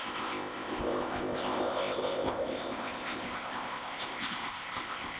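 Freight train's coal gondolas rolling past at slow speed, wheels on rail giving a steady rumble as the train slows toward a stop. It swells somewhat about one and a half seconds in.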